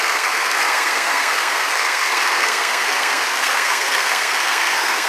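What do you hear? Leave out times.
Shallow rocky river rushing over riffles and small rapids, a steady, unbroken rush of water.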